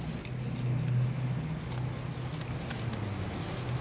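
A low, steady rumble with a few faint clicks over it.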